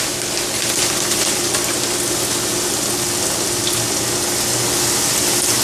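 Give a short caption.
Battered tilapia fillets frying in a little hot oil in a pan: a steady sizzle with scattered crackles as more pieces are laid into the oil, over a faint steady low hum.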